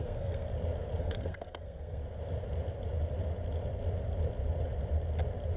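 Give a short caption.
Wind buffeting and road noise picked up by a handlebar-mounted camera on a moving road bike, with frequent small clicks and rattles from the road surface.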